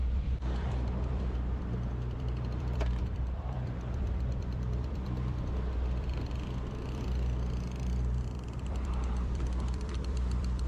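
Boat engine running steadily at trolling speed, a constant low hum.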